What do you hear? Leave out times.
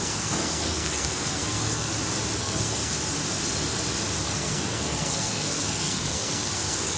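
Steady sizzling hiss of yam slices pan-frying in oil on an iron tawa.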